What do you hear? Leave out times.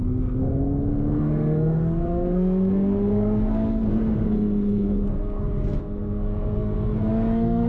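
Renault Clio 197's 2.0-litre four-cylinder engine being driven hard on track.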